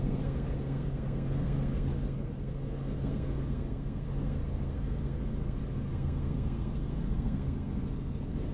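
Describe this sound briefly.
Helicopter in flight, its engine and rotor making a loud, steady drone with a strong low hum.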